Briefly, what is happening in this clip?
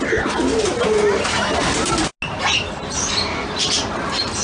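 Aviary bird chorus.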